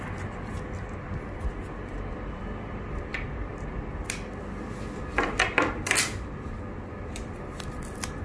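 Light clicks and rattles of a wire harness with spade connectors and a small metal push button being handled, with a brief cluster of louder clacks about five seconds in as they are set down on a wooden table.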